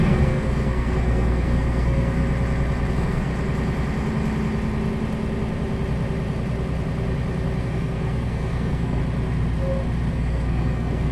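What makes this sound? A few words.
bus engine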